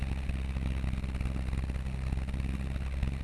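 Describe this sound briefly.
Vehicle engine running steadily, heard from inside the cab, while the vehicle drives through deep floodwater, with the hiss of water spraying against the body.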